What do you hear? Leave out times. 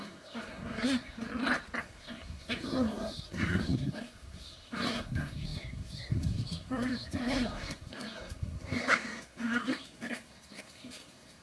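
Seven-week-old Sealyham Terrier puppies play-fighting.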